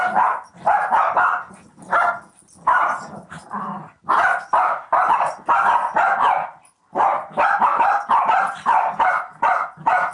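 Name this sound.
dog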